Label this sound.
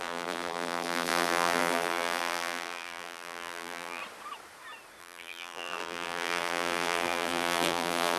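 surf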